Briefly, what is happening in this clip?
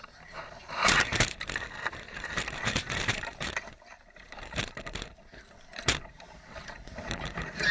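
Leaves and branches scraping and rustling against a quadcopter caught in a tree as it is prodded with a long irrigation pipe, in irregular loud bursts, heard close on the quad's own onboard camera.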